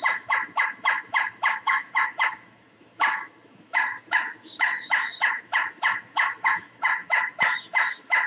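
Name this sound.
animal call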